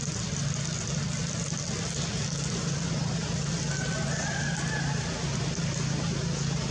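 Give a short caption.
Steady background noise: a continuous low hum under an even hiss.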